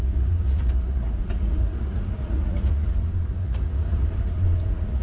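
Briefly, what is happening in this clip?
Diesel engine of heavy logging equipment running steadily with a deep rumble, over it scattered clicks and creaks of working machinery and a faint whine that comes and goes.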